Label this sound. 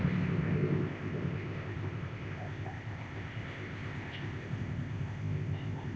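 hair clipper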